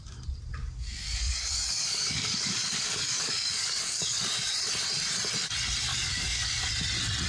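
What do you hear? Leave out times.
Outdoor wall tap running, its stream splashing onto freshly picked callaloo leaves in a bowl as they are rinsed.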